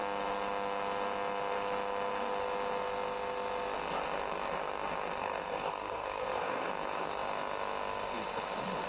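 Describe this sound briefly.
Golon AM radio scanning the medium-wave band, giving a steady electrical buzz with many overtones instead of a station's programme.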